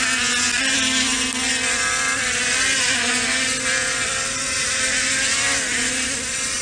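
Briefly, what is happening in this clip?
DJI Matrice quadcopter's motors and propellers buzzing steadily in flight, the pitch wavering slightly as it manoeuvres.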